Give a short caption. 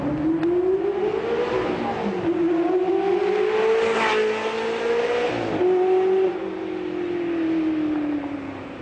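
Ferrari 360 Modena's V8 accelerating hard away from the listener.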